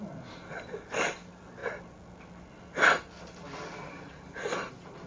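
A man crying, drawing about six short, sudden sobbing breaths, a second or so apart.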